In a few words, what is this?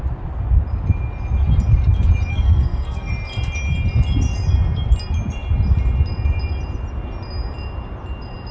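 wind chime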